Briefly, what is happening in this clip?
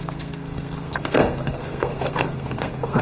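Ceiling fan's metal canopy and mounting hardware clinking and clicking as they are fitted up against the ceiling bracket by hand: scattered sharp clicks and knocks.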